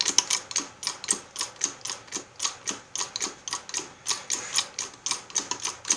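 Hydraulic jack of a hand-built pollen press being pumped by its handle: a quick run of sharp metallic clicks and clacks, several a second, as the press is brought up to pressure.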